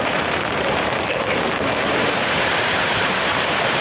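Steady hiss of rain falling on floodwater.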